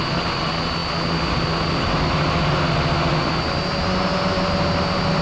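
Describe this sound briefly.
Syma X5SC-1 quadcopter's four small electric motors and propellers whining steadily, heard up close through the drone's own camera microphone.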